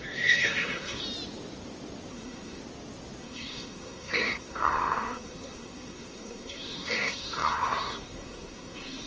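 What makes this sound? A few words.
wild ass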